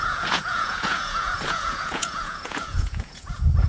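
Birds cawing, the calls repeated about every half second.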